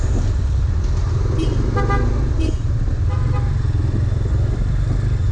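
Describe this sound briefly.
Steady low rumble of a motorcycle and surrounding heavy traffic in slow stop-and-go riding.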